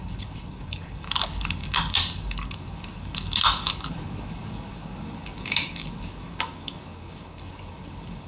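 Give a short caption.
Boiled Dungeness crab leg shells being cracked apart by hand: a handful of sharp, separate cracks and crunches.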